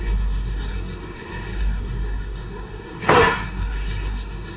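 Salt being dispensed over raw pork chops while seasoning: a run of light, even clicks, about six a second. A sharp knock comes a little past two and a half seconds in, then the clicks resume.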